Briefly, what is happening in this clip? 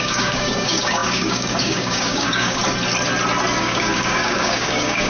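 Aquarium filter running: steady trickling water with many small pops and clicks over a low steady hum.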